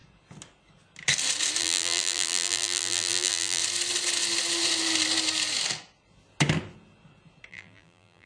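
Krups electric blade coffee grinder running steadily for about five seconds, grinding dried ogbono seeds to powder, then stopping. A single knock follows shortly after.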